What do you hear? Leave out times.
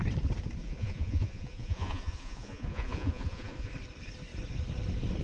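Wind rushing over the camera microphone and tyres rolling on a dirt trail as a Santa Cruz Hightower mountain bike descends at speed, with sharp knocks and rattles from the bike over bumps.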